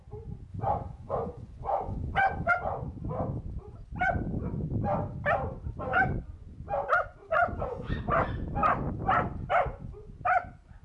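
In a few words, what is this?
dog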